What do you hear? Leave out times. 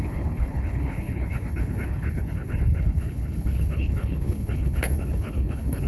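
Chow chow dog panting to cool off in the heat, over a steady low rumble.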